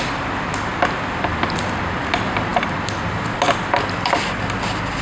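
A parrot moving about on a hard wooden surface close to the microphone: irregular sharp clicks and taps, some in quick pairs, the loudest cluster a little after the middle.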